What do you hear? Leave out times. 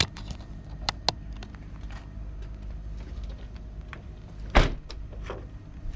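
Close handling noise of an action camera being adjusted in its mount: scattered clicks, taps and rubbing over a steady low rumble.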